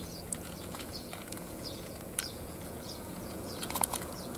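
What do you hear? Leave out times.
Steady low outdoor hum, with small birds chirping faintly and repeatedly throughout and a few sharp clicks.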